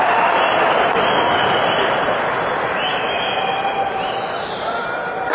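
Audience applause that breaks out right after a punchline and slowly dies away, with a sharp click about a second in.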